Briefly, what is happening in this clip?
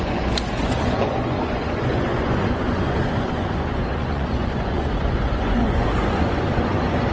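Bus engine idling close by: a steady low rumble.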